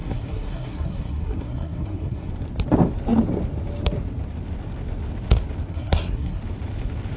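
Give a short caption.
Freight train of loaded trash-container cars rolling past, a steady low rumble heard from inside a car.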